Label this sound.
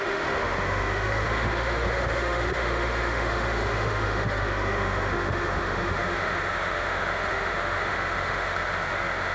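car engine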